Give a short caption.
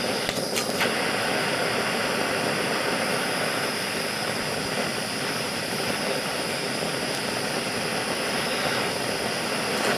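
Mini blowtorch flame hissing steadily as it heats a pile of dried-out electrolytic capacitors.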